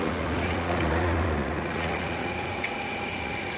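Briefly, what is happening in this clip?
Honda GX25 25 cc four-stroke engine on a Husqvarna T300RH cultivator running.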